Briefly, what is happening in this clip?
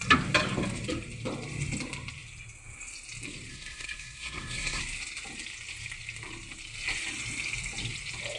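Chopped green-onion whites sizzling in hot oil in a non-stick frying pan as they are stirred with tongs. A few sharp clicks of the tongs against the pan.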